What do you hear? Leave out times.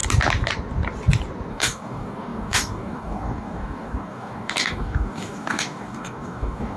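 Plastic retail packaging pouch being handled and opened by hand: irregular crinkling and rustling of the plastic with sharp clicks and taps, in bursts with quieter pauses between.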